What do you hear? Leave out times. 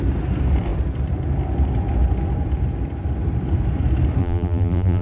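Car interior noise while driving over a rough, potholed road: a steady low rumble of tyres and engine heard inside the cabin.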